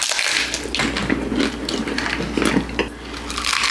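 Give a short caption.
Close-miked biting and chewing of fried bhatura bread, with irregular short crackles of bites and mouth sounds over a steady low hum.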